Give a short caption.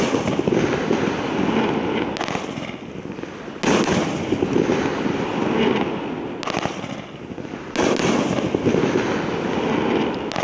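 A 500-gram consumer fireworks cake (Megabanger 'Torment', 23 shots) firing aerial shells that burst overhead.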